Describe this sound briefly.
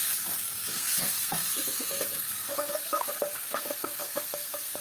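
Chopped shallots and garlic sizzling in hot oil in a nonstick frying pan, with a wooden spatula scraping and clicking against the pan as they are stirred.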